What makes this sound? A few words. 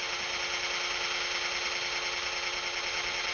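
drill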